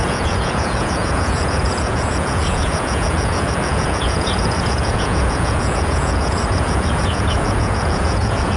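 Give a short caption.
Open-air riverbank ambience.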